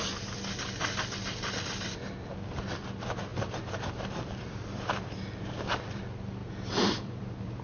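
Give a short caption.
Aerosol spray can hissing in two bursts.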